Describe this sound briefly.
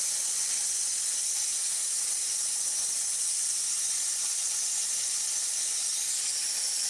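Hypertherm Powermax 45 XP plasma torch cutting through half-inch steel plate and weld, a loud steady hiss of the arc and air.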